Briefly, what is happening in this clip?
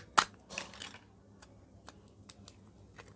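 Sharp plastic clicks and knocks from handling a plastic slime tub and its snap-on lid.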